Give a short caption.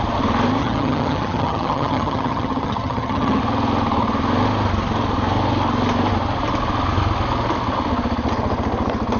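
Husqvarna dirt bike engine running while it is ridden down a rocky trail, its note rising and falling a little with the throttle.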